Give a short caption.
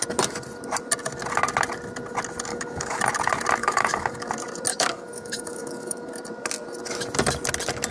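Tool and metal handling on vintage Autolite electric trumpet horns during disassembly: a screwdriver and the horns' metal brackets and bells give scattered clicks, knocks and metallic clinks. A faint steady hum runs underneath.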